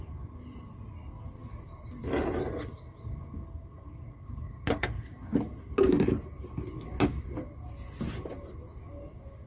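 A small bird sings a short, rapid trill of about ten high notes about one and a half seconds in. Then come a few sharp knocks and clicks, the loudest about five and a half seconds in.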